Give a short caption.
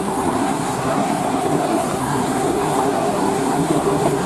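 Crawler combine harvester with a 120 HP engine running, its engine and header and threshing machinery working together in a steady mechanical din with a faint whine.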